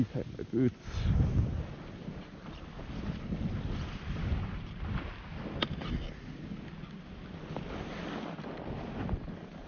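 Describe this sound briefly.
Wind rushing over an action camera's microphone during a downhill ski run, mixed with skis scraping and hissing over packed snow and moguls. The rush swells and fades with the skier's speed and turns.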